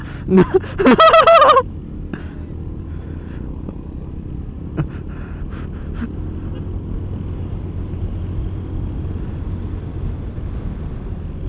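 Automatic scooter being ridden, its engine and wind noise making a steady low rumble, with a few light knocks. A short, loud burst of a man's voice comes about a second in.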